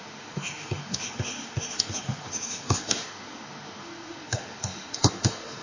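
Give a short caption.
Stylus tapping and scratching on a tablet screen while handwriting figures: irregular small clicks, some in quick clusters, over a faint steady hiss.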